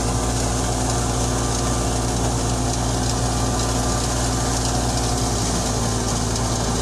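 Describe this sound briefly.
Tractor-driven wheat thresher running at full work: a loud, steady engine-and-drum drone.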